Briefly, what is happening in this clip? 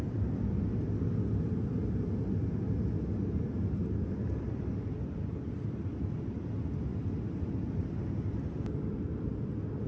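Steady low rumble of an airliner's engines and airflow, heard inside the passenger cabin in flight.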